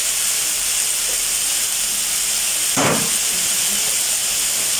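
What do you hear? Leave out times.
Liver and grated tomato sizzling steadily in a frying pan on a gas burner, with a spoon knocking and scraping against the pan as it is stirred.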